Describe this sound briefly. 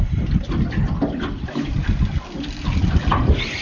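Water lapping and sloshing against the hull of a small boat, with uneven low rumbling and small splashes.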